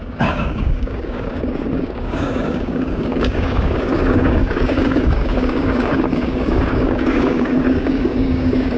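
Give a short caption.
Mountain bike riding down a loose, rocky trail: tyres rolling over gravel and rock, with the bike rattling. The noise runs steadily.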